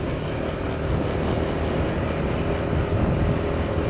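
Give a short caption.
Steady road and engine noise of a vehicle on the move through city streets, with wind rumbling on the microphone.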